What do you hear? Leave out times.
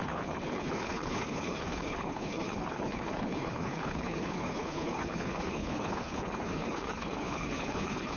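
Motorcycle engine running steadily while riding, with constant wind rush over the microphone.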